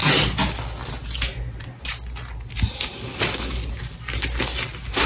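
Wrapping materials (paper and plastic) being handled: a louder rustle right at the start, then soft crinkling and a few light clicks.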